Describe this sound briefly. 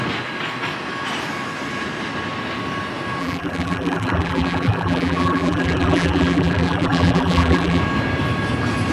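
Double-stack intermodal freight train's well cars rolling past at trackside.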